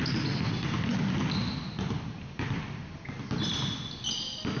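Basketballs being dribbled on a hardwood gym floor, a quick series of bounces, with short high squeaks from sneakers on the court.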